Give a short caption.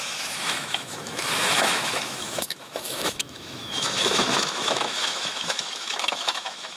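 Rummaging through dumpster debris: plastic sheeting and bags rustling and crinkling, with scattered knocks and clicks of scrap parts being handled, coming and going in irregular stretches.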